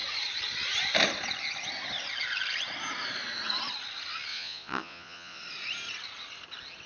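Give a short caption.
Brushless 2400KV Turnigy four-pole motor of a Traxxas Summit RC truck on a 4S LiPo, whining high and gliding up and down in pitch as the throttle is worked. The whine drops out briefly a few times. Several sharp knocks are heard as the truck lands jumps.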